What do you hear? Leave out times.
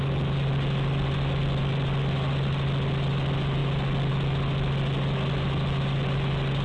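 Helicopter engine and rotors heard from inside the cabin in flight: a loud, steady drone with a constant low hum under a rushing noise.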